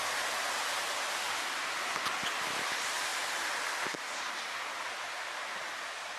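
Steady hiss of vehicle tyres on a wet road, easing a little past the midpoint.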